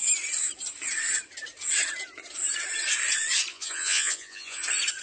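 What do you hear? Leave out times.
Little black cormorant nestlings begging: a rapid, irregular run of short, high-pitched, noisy calls that goes on without a break.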